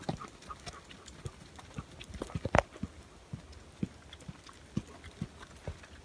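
Footsteps on a dirt forest path at a steady walking pace, about two to three soft steps a second, with one sharper knock about two and a half seconds in.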